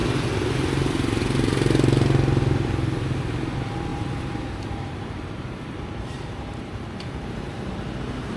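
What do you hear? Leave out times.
Street traffic dominated by motorbikes riding past.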